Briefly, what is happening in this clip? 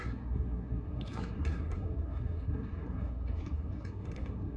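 A person chewing a mouthful of food close to the microphone.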